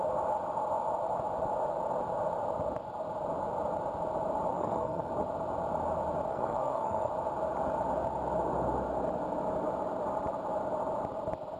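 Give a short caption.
Steady road traffic noise, a continuous even rush of passing vehicles.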